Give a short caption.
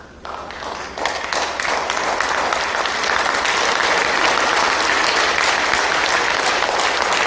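Audience applauding.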